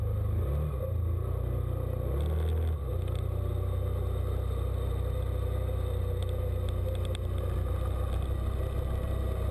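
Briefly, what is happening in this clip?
An off-road vehicle's engine runs under a heavy, loud low rumble as it is driven along a trail, its revs rising and falling.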